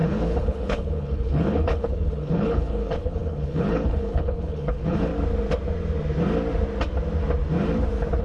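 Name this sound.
car exhaust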